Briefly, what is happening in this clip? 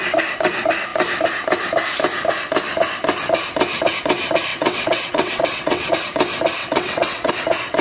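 Model stationary steam engine driving a water pump, running on compressed air.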